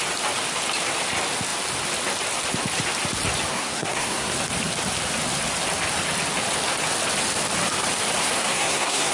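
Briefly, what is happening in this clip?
Downpour: heavy rain falling steadily on a wet gravel road and grass, an even rush of noise throughout.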